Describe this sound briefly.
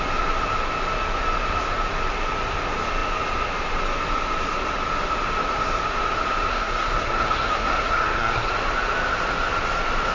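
Berlin U-Bahn Type G train running, heard from inside the carriage.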